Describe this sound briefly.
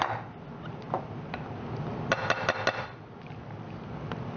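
Silicone spatula scraping and knocking against a glass bowl as thick batter is scraped out of it: three short clusters of taps, each with a glassy ring.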